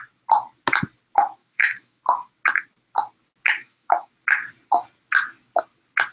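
A string of about a dozen short, hollow pops, roughly two a second, each a little higher or lower in pitch than the last.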